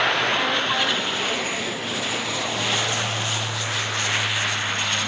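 Lockheed MC-130J Commando II's four Rolls-Royce AE 2100 turboprops and propellers running as the aircraft flies low past on its landing approach. It is a steady roar with a low propeller drone that grows stronger about two and a half seconds in as it passes.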